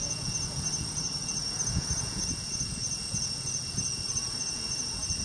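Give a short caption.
A steady, evenly pulsing high chorus of insects, over low rumbling and rustling with a few soft knocks.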